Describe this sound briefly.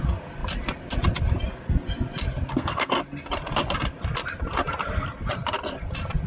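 Grey plastic model-kit sprues and loose parts being handled on a desk.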